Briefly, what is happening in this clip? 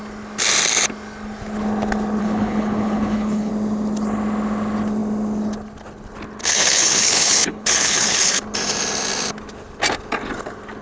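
Stick (arc) welding rebar onto a steel square tube.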